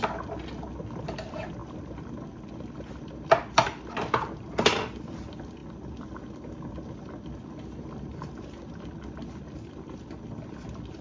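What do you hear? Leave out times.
Sinigang broth with milkfish pieces boiling steadily in a stainless steel stockpot. A few sharp knocks of kitchen utensils cut through it.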